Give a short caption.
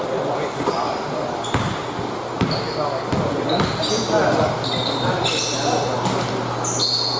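A basketball bouncing on an indoor court floor, with short high sneaker squeaks as players cut and stop, and players' indistinct voices echoing around the gym. A steady low hum runs underneath.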